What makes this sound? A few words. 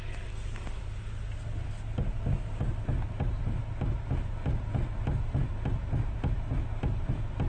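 steering rack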